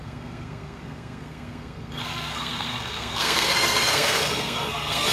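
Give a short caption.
Cordless drill boring a hole into a wooden beam.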